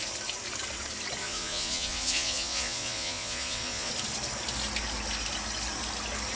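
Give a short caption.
Kohler Embrook 1.28-gallon-per-flush toilet refilling after a flush: water runs steadily into the tank and bowl, with a faint wavering tone from the fill valve.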